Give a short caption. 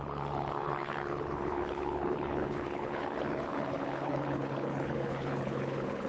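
An aircraft flying nearby.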